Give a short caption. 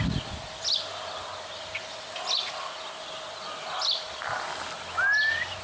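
Birds calling outdoors.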